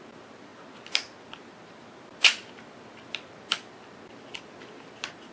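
Sharp clicks from the quick-release plate and lock lever of a Sunpak Ultra 4STM pistol-grip tripod head as the lever is squeezed and the metal plate is worked free. About seven separate clicks, the loudest about two and a half seconds in.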